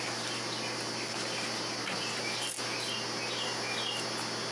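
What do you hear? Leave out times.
Steady low electrical hum and hiss of room tone.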